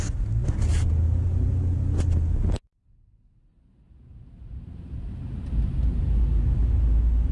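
Steady low road and engine rumble of a car driving in traffic, heard from inside the cabin. It cuts out suddenly a little under three seconds in, then fades back up over the next few seconds.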